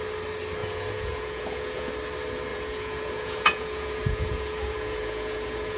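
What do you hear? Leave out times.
A few soft clicks and knocks of a spoon and spatula scooping margarine from a plastic tub, over a steady hum.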